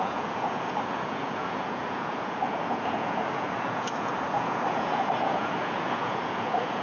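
Steady city street ambience, mostly traffic noise, with a brief sharp click about four seconds in.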